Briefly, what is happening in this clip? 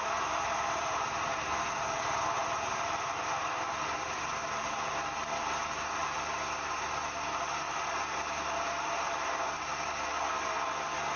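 A homemade wood lathe runs while a hand-held turning chisel cuts a spinning wooden spindle, making a steady whir.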